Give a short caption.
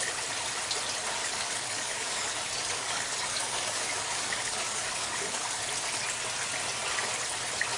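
Water running steadily as it pours from the aquaponics system's PVC return pipe into the lava-rock grow bed.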